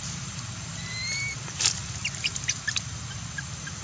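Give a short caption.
Steady low rumble of outdoor background noise with a constant high whine, scattered faint short chirps, and a few brief squeaky rising calls.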